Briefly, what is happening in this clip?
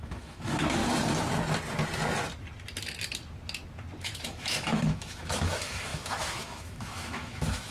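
Cardboard shipping box being opened by hand: irregular scraping, tearing and rustling of tape, plastic and cardboard, with a few sharp knocks as the flaps are handled.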